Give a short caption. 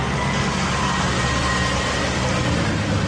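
A Toyota sedan drives up with a steady rumble and stops.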